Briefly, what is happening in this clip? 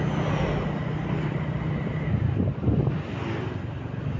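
Road traffic heard from a moving vehicle.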